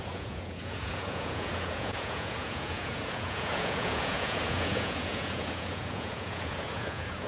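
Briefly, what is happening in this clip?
Small Mediterranean waves breaking and washing up a sandy beach.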